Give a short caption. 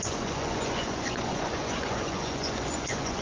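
Evening insect chorus in marsh grass, a steady high calling.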